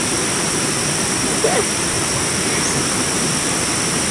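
Rainforest insects droning in a steady high-pitched chorus, with one faint short call about one and a half seconds in.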